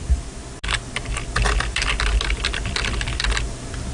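Computer keyboard being typed on, a quick run of key clicks that starts about a second in and stops just before the end, as a file name is typed in.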